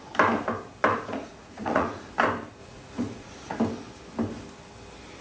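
Metal parts on the tool head of a Douglas metal shaper being knocked and worked by hand: a run of irregular sharp metallic clunks and knocks, about ten of them, stopping about four and a half seconds in.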